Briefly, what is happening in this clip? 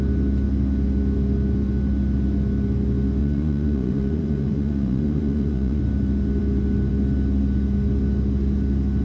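Boeing 757-300's Rolls-Royce RB211 jet engines running steadily: a loud, even drone with a constant hum and a faint steady whine above it.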